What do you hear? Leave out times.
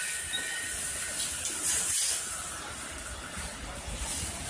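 A dog nosing in plants and debris at ground level, making a few short, scattered snuffling and rustling sounds.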